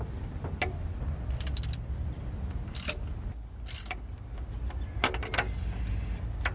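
Hand ratchet wrench clicking in several short runs as a bolt on the front of the engine is turned, with sharp metal clicks and clinks of the tool.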